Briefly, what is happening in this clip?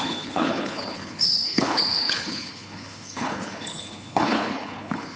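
Tennis balls struck by rackets and bouncing on the court during a rally, about six sharp hits echoing through a large hall. Short high squeaks of shoes on the court come between the hits.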